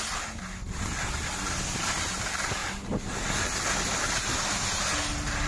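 Wind rushing over the microphone and skis hissing and scraping over soft snow on a fast downhill run, a steady noise that dips briefly twice.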